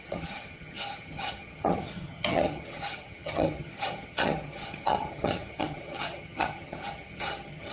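Wooden spatula stirring and scraping grated coconut and sugar around a non-stick wok, in short repeated strokes about two a second.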